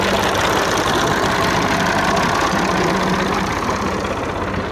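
Diesel farm tractor engine running steadily with an even firing pulse, gradually growing fainter.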